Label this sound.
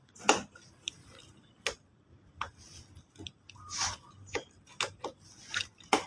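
handling noise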